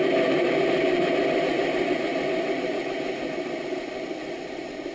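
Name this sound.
rocket motor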